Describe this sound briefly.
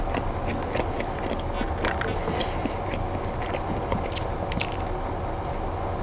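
A person chewing mouthfuls of a soft burger (a plant-based Impossible Whopper) close to the microphone: small wet mouth clicks over a steady low hum.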